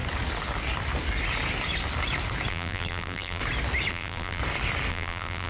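Great crested grebe chicks giving quick runs of short, high-pitched chirping calls over a steady low rumble.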